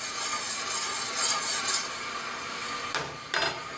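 A metal spoon stirring sugar syrup in a stainless steel saucepan, scraping and swishing against the pan in a quick rhythm for about two seconds. About three seconds in come two short clicks as the spoon is set down.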